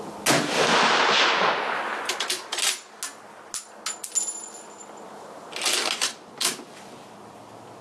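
A single shot from a Mosin-Nagant bolt-action rifle (7.62×54R) about half a second in, its report ringing away for over a second. It is followed by a run of sharp metallic clicks and clacks as the bolt is worked to extract the spent case and chamber the next round.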